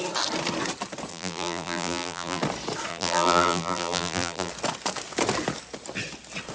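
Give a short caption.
A horse being ridden and broken in a dirt corral: its hooves pound irregularly and it whinnies, while men shout and whoop from the fence.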